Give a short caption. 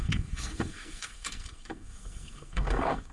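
A series of irregular knocks, clunks and thumps.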